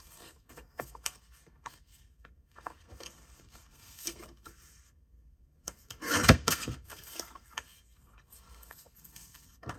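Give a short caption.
Sheets of paper rustling and sliding as they are folded and handled on a cutting mat.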